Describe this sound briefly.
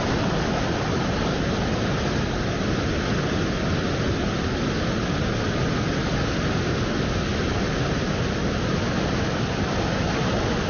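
The River Tees running high and fast over rapids: a steady rush of churning water.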